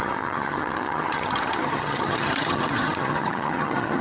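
Backyard soil being poured into a plastic tub onto a bed of sand and soil: a soft steady hiss with a few faint ticks.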